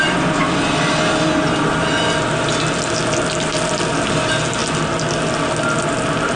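Egg-dipped chicken cutlets frying in oil and butter in an aluminium sauté pan over a gas burner, sizzling with fine crackles that grow busier about halfway through, over a steady kitchen hum.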